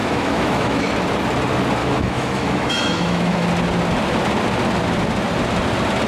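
Loud, steady mechanical rushing noise with a faint low hum.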